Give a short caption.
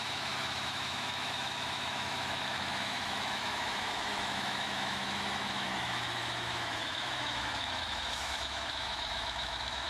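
Heavy tractor engines working under load as the Ford FW 60 four-wheel-drive tractor tows a Deutz tractor and loaded tipper through soft ground.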